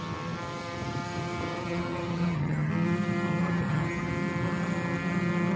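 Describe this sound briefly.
String trimmer's small engine running throughout, its pitch rising and falling with the throttle as it cuts along the walkway and driveway edges. A few short sharp taps stand out over it.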